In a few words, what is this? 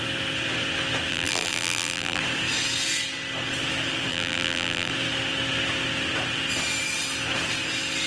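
lumber unscrambler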